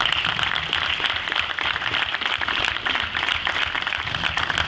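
Crowd applauding: a steady patter of many hand claps.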